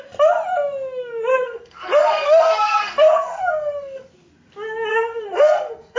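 A dog howling, set off by a baby's yelling: a run of long wavering calls that fall in pitch, with a short break about two-thirds of the way through.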